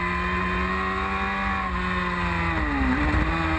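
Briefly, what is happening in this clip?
1999 Yamaha R6's inline-four engine, heard on board at track speed. Its pitch climbs and falls through the gears, dropping sharply at quick gear changes several times, over a steady low wind rumble.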